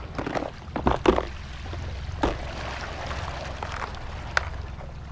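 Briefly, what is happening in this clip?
Clear plastic tackle tray handled and opened.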